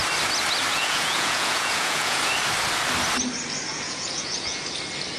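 Outdoor ambience: a steady hiss with small birds chirping briefly. About three and a half seconds in it drops to a quieter background with faint chirps.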